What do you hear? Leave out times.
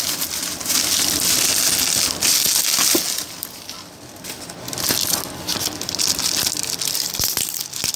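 Plastic bubble-wrap packaging crinkling and rustling in several bursts as it is handled and opened.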